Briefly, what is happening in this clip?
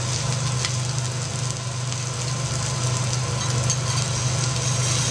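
Prawns sizzling on a hot teppanyaki iron griddle, with occasional clicks and scrapes of the chef's metal spatula and knife on the plate, over a steady low hum.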